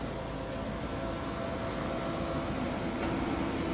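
Steady background hum and hiss with a faint steady tone, growing slightly louder toward the end; no sudden sounds.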